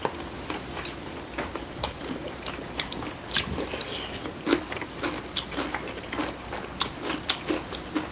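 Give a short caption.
People eating kalguksu noodles and dumpling pancake close to the microphone: soft chewing and small clicks throughout.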